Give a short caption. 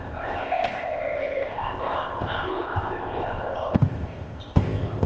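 Dodgeballs thrown and smacking off the hardwood gym floor, walls and players.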